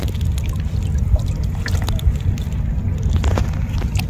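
Water dripping and trickling off a wet fishing net as it is hauled by hand into a wooden boat, in scattered small drips over a steady low rumble.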